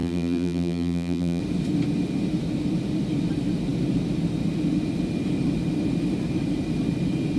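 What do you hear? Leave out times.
Steady cabin noise of a jet airliner in flight: an even rumble of engines and airflow with a faint high whine over it.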